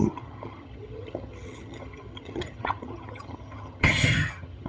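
Soft chewing of a mouthful of strawberry rhubarb pie, with a few small clicks and a brief louder rush of noise about four seconds in.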